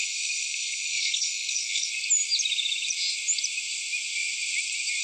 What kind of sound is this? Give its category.
Soundscapes > Nature